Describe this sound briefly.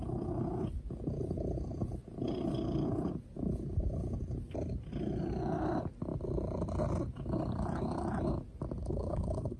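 Domestic cat purring on a lap while being stroked.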